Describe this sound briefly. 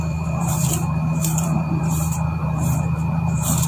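A comb drawn again and again through long hair, a short swish with each stroke, over a steady low hum.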